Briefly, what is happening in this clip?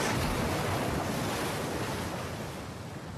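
Sea water sloshing and rushing around a camera at the surface among choppy waves.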